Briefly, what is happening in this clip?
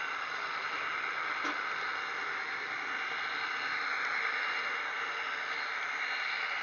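HO-scale model train running along its track, heard close up from a camera riding on the train: a steady running noise of wheels and motor.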